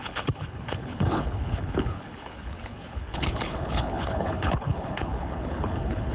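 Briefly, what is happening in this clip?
Football being kicked on wet artificial turf.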